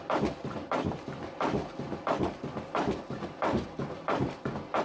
Bellows operated with the feet.
Umeå Municipality, Sweden